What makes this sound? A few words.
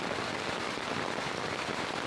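rain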